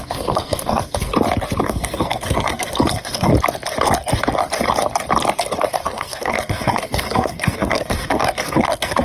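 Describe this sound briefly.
Dog licking and eating sardines straight out of an open Bumble Bee sardine tin held in a hand: a rapid, irregular run of wet smacks and clicks of tongue and mouth against the can.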